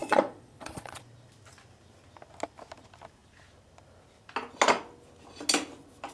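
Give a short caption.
Aluminum sump cover clinking and knocking against a Tecumseh 6 hp OHV engine's crankcase as it is worked over the crankshaft and lined up: a series of irregular, sharp metal clinks.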